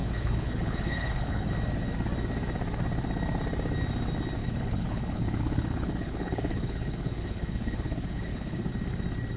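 Helicopter landing: the steady beat of its rotors under a constant high turbine whine.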